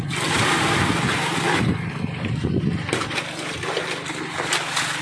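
Seawater poured from a bucket splashing into an insulated fish box for about the first three seconds, over the steady low hum of the boat's engine.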